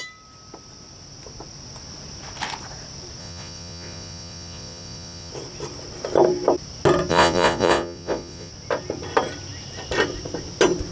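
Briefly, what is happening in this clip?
Claw hammer driving nails through a metal joist hanger into a wooden floor joist.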